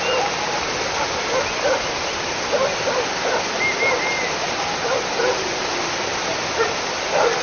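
Fast mountain river rushing over stones in a steady wash, with short calls breaking in over it every second or so, including a quick run of three higher chirps about three and a half seconds in.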